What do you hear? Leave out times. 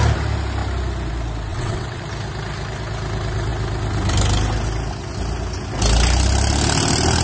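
Mahindra tractor's diesel engine running under load while it pulls a spring-tine cultivator through soil and dung. Its pitch rises and falls several times, and it swells louder in stretches.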